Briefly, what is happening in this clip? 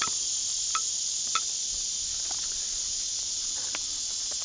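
A steady, high-pitched chorus of insects buzzing, with a few faint, sharp clicks of barbed wire being twisted together by hand.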